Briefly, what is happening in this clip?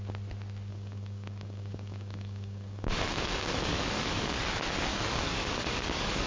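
Old film soundtrack carrying no programme sound, only its own noise.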